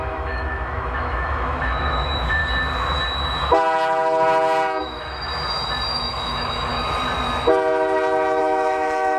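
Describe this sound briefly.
Canadian Pacific locomotive's multi-chime air horn sounding four blasts.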